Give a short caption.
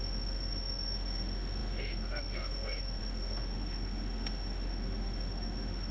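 Steady, loud rumble of a HMMWV running, with a constant high-pitched whine over it and brief snatches of voices.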